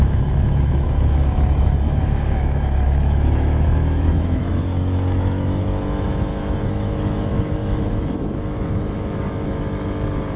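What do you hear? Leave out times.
ATV engine running under load on sand.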